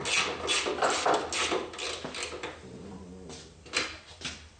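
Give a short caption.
Ratchet wrench turning a bolt out of the motorcycle's rear fender brace.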